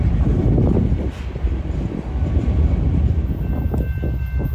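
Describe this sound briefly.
Two diesel-electric freight locomotives, an EMD SD70ACU and a GE AC4400CW, working at full power to pull a heavy train up a grade, with a deep, steady engine rumble and rolling rail noise.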